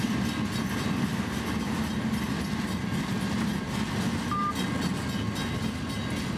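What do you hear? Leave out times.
Loaded flatcars of a freight train rolling past close by: a steady rumble of steel wheels on rail.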